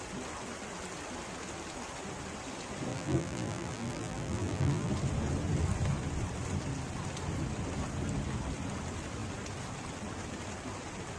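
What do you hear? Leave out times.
Steady heavy rain with rolling thunder.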